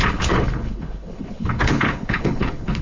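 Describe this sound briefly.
An old panelled wooden door being handled: irregular knocks and bumps.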